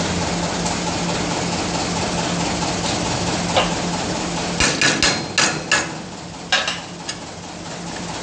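Hammer blows on a steel plate clamped in a bench vise: a quick run of about five sharp metallic strikes about halfway through, then a couple of lighter taps.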